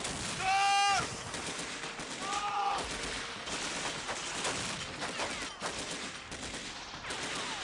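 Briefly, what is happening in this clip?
Rapid AK-type rifle gunfire, shot after shot without a break.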